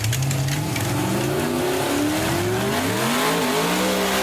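Fox-body Mustang drag car's engine revving through a burnout: the pitch climbs over about three seconds, then holds at high revs.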